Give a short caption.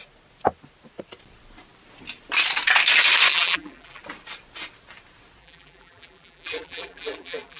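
Aerosol spray paint can in use: a couple of knocks.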